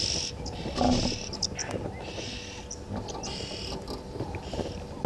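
A vervet monkey handling the camera's metal mount right by the microphone, making two sharp knocks, about a second in and near the end. A high hissing buzz comes and goes several times between them.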